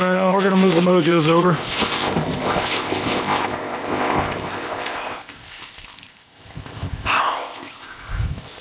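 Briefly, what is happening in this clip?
Duck call blown in mallard-style runs of quacks, some long strings and some short, fast chattering bursts.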